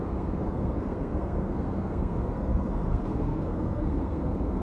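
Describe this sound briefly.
Car driving slowly down a residential street: a steady rumble of engine and tyre noise on the road.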